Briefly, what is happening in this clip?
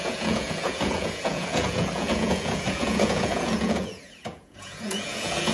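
Electric hand mixer running, beating cake batter in a bowl.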